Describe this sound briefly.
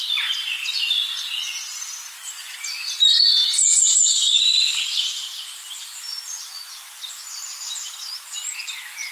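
Songbirds chirping and trilling: many quick, high-pitched, overlapping calls.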